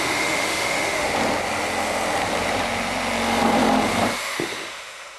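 Reciprocating saw cutting through the end of a maple slab, running steadily, then fading away over the last second or so.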